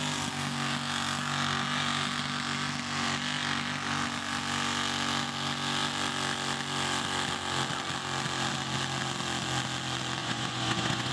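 Mud-bog pickup truck's engine running at steady revs, a continuous drone that barely changes in pitch.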